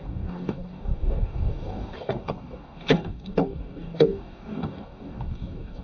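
Wind buffeting the microphone over a steady low rumble, with a handful of sharp knocks and clunks as fishing gear is handled in an aluminium boat; the loudest three come close together in the middle, the last with a short ring.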